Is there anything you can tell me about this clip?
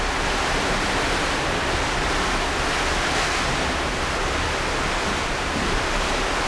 Soundscapes > Other
Helicopter leaving ship and message from captain
The Netherlands Coastguard helicopter leaving the Sky Princess cruise ship after picking up a patient for a medical emergency. About 2 minutes in you can hear the captains announcement over the tannoy.
coast, coastguard, emergency, evacuation, helicopter, medical, north, ocean, sea, ship